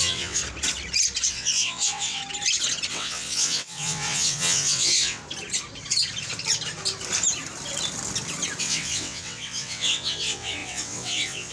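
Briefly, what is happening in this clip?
A flock of caged Java sparrows chirping, with many short, high calls overlapping throughout.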